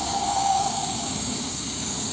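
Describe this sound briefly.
Gravity-feed paint spray gun hissing steadily as compressed air atomises paint.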